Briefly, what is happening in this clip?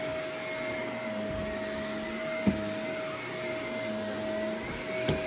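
Shark upright vacuum cleaner running steadily while being pushed across carpet, a constant motor hum with a clear whine.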